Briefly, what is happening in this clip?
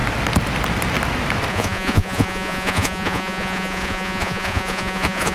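Fairly heavy rain falling steadily, with frequent sharp raindrop taps close by.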